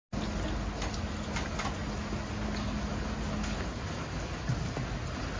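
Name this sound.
rain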